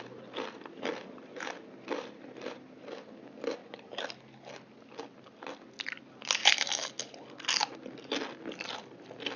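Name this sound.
chewing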